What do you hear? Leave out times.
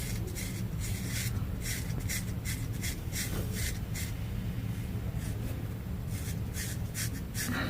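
Art of Shaving straight razor scraping through lather and beard stubble in short strokes, a quick run of crisp, faint scratches, over a low steady hum.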